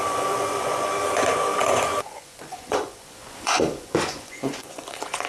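Electric hand mixer running steadily, cutting off abruptly about two seconds in. Then a few sharp clicks and knocks of utensils against a bowl.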